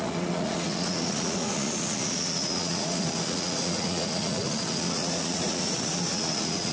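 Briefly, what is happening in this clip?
AP-200 semi-automatic pallet stretch wrapping machine running as it wraps a crate: a steady motor and turntable hum with a high wavering whine that comes and goes.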